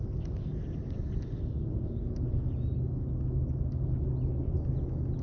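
A low steady rumble with a faint hum through the middle, and a few faint high chirps.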